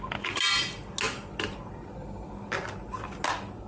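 Raw mutton pieces tipped from a plastic colander into an empty stainless steel pressure cooker, knocking and clanking on the steel with a brief ring. A cluster of knocks comes in the first second, then single knocks follow about once a second.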